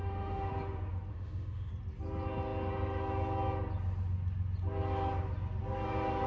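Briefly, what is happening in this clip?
A CSX freight train's diesel locomotive air horn sounds a series of long and short blasts, a chord of several tones, as the train approaches a grade crossing. The blasts grow louder over a steady low rumble from the locomotives' engines.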